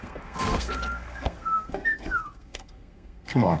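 A person whistling a few short notes that slide up and down in pitch, with a few faint knocks in between.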